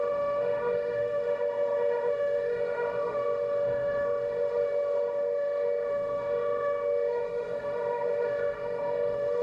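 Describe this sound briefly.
Emergency alert siren sounding loudly on a steady two-note chord.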